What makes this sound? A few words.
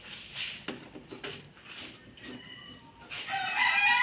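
rooster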